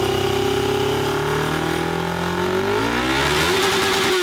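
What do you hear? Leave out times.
Yamaha R1 motorcycle's inline-four engine.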